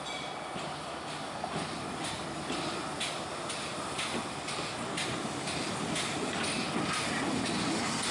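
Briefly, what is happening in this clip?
GWR 1366-class pannier tank steam locomotive No. 1369 moving slowly past, with soft exhaust beats and its wheels clicking over the rail joints, and a hiss of steam.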